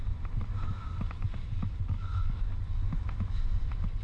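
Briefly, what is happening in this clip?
Heavy wind buffeting on a GoPro's microphone as a mountain bike rides fast over a dry dirt road, with the tyres' rolling noise on the dirt. A few brief, faint squeaks come and go.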